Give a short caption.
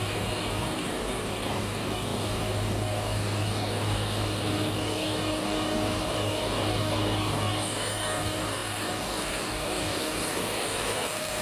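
Four-sided planer moulder running, its cutterhead spindles planing boards as the feed rollers push them through.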